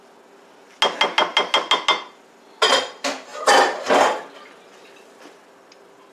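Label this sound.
spatula on dish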